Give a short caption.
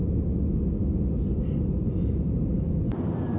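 Jet airliner's engines and airflow heard from inside the cabin during the climb after takeoff: a steady, loud, low noise.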